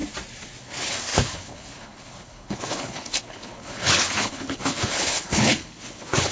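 Rustling of bags and produce being handled and moved about in a dumpster, with scattered knocks. There is a sharp knock about one and a half seconds in, and louder rustling with more knocks from about four seconds in.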